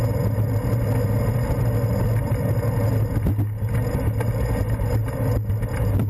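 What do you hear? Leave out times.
Bicycle riding noise picked up by a handlebar-mounted GoPro Hero 2 in its housing: a loud, steady low rumble of wind on the microphone and road vibration from the tyres and handlebars.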